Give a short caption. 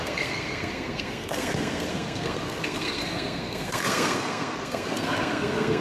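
Badminton doubles rally.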